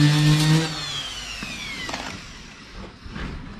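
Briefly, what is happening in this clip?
Pneumatic die grinder with a rounded abrasive tip buffing a rubber inner tube around a puncture, roughening it for a patch.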